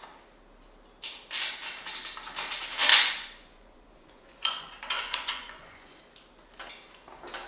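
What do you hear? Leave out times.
Steel engine-stand mounting plate, bolts and hand tools clinking and clanking at irregular intervals while the plate is fitted and bolted to an engine.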